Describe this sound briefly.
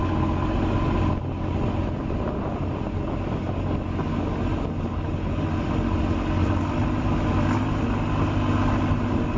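Wooden fishing boat's engine running steadily under way, a constant low drone.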